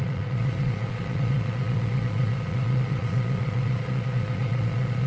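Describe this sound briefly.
Diode laser cutter running a slow cutting pass: a steady hum from its cooling fans and motors, with several faint steady tones above it.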